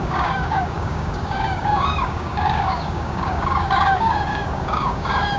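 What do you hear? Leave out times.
Flock of common cranes (Grus grus) calling.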